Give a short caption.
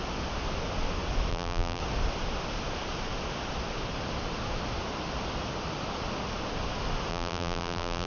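Small Great Lakes waves breaking and washing toward shore: a steady surf hiss.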